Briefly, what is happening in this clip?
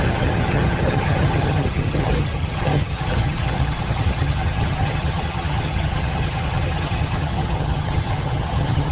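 Engine of the Strizh-7 passenger boat running steadily.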